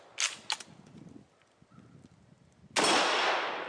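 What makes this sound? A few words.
rifle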